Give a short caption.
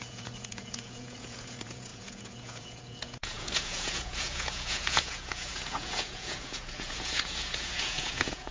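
Fabric rustling and crinkling as a layered cloth pad with a waterproof PUL layer is handled and turned right side out.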